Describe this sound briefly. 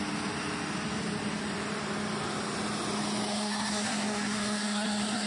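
FG Wilson 200 kVA diesel generator set running steadily at constant speed, a loud even engine hum that holds one pitch throughout.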